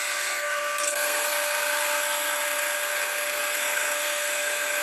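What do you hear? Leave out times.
Bench band saw running and cutting a curve through a wooden board: a steady machine hum with a constant tone and the hiss of the blade in the wood. The sound jumps abruptly a few times.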